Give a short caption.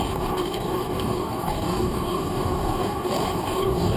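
Wind rush and rolling tyre-and-road rumble from a mountain bike riding on a paved trail, picked up by a handlebar-mounted camera.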